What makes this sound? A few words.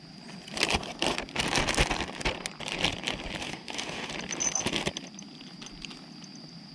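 plastic bag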